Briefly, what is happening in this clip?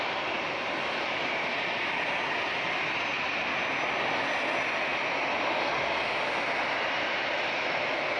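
Boeing 737-800 jet engines (CFM56-7B turbofans) on final approach and landing.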